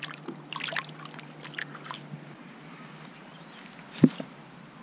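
Small water splashes and drips as a bream is let go over the side of a kayak, with light clicks and a low steady hum. A single sharp knock about four seconds in, the loudest sound.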